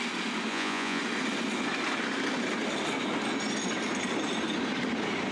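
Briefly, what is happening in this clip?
Long coal train of gondola cars rolling past, its wheels rumbling and clacking steadily on the rails.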